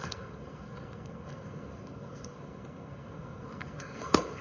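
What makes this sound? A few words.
room tone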